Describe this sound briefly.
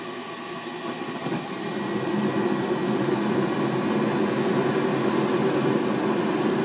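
Gas furnace running under fire.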